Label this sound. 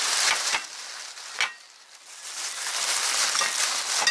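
plastic bag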